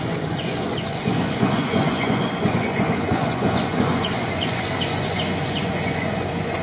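Steady outdoor background: an even high hiss with faint scattered clicks and rustling, and no clear single event.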